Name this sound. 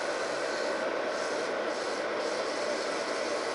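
dust extractor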